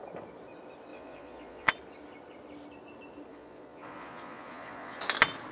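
Golf driver striking a ball with a sharp metallic clink near the end, the loudest sound. Another sharp strike comes about one and a half seconds in.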